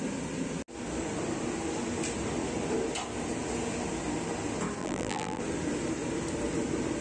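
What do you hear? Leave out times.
A steady rushing noise from gas stove burners under large aluminium cooking pots, with scattered clinks of metal spoons against the pots.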